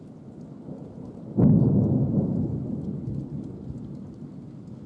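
A sudden clap of thunder about one and a half seconds in, its low rumble dying away over the next few seconds, over the steady hiss of heavy rain.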